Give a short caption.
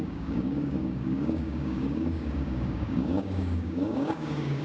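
Turbocharged 1.8-litre four-cylinder of a modified Skoda Octavia vRS Mk1, with a hybrid turbo and aftermarket exhaust, being revved repeatedly while stationary in a concrete underpass.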